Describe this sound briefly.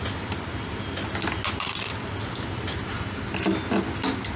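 Irregular clicks, taps and knocks of hands handling a cardboard box and a plastic toy piggy-bank safe.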